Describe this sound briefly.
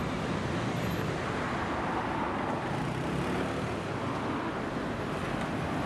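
Road traffic noise with a 1920s-design Peter Witt tram running on street track.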